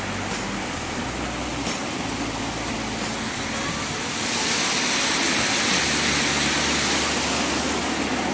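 Steady rushing noise of flowing river water. It grows louder in the middle and drops suddenly near the end.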